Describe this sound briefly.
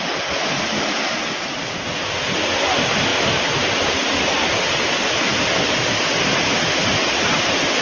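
A waterfall cascading over rock ledges: a steady rush of white water.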